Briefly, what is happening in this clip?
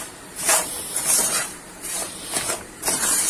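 Wooden spoon stirring browned semolina roasting in butter and oil in a frying pan.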